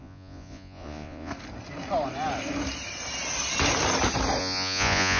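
Mountain bike tyres crunching on a dry dirt trail, growing louder and louder as the bike comes close, with heavy thuds about four and five seconds in.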